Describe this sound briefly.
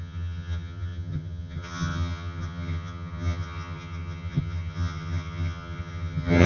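Motocross bike engine idling, with a few throttle blips.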